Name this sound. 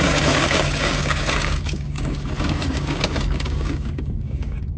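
paper wrapper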